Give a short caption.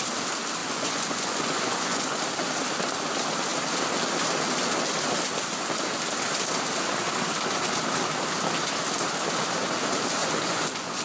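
Hailstorm: hail and heavy rain falling steadily on wet paving, a dense, unbroken noise.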